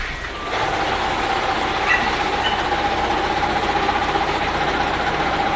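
Water jetting from a fire hose nozzle in a steady rushing hiss. About a second in, a steady high-pitched whine joins it and holds.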